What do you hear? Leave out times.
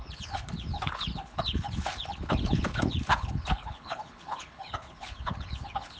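Aseel chickens: a constant stream of short, high, falling peeps from chicks over lower hen clucks.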